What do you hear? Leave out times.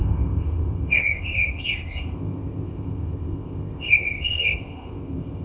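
A small bird chirping in the background.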